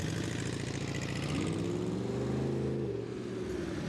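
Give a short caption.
Audi R8 Spyder's engine revved hard again and again at low road speed, each rev rising in pitch and falling back.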